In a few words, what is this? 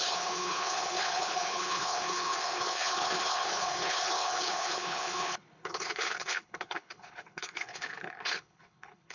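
belt grinder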